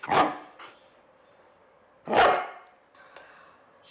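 Siberian husky barking twice, about two seconds apart, while playing with a plush toy.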